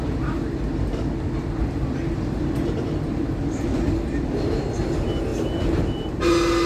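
Adtranz M4 rapid-transit train running along the track with a steady rumble of wheels on rail. About six and a half seconds in, a train horn sounds one steady blast of just over a second and cuts off.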